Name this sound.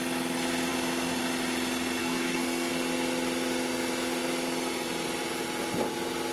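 hydraulic pump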